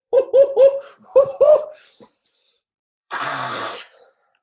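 A man laughing in about five quick, loud bursts, followed a second or so later by a short breathy rush of noise.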